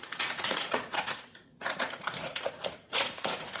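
A foil ration-bar packet being torn open and crinkled by hand: a run of sharp, irregular crackles, with a brief pause near the middle.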